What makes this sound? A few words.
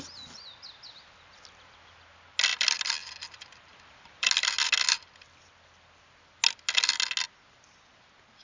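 BBs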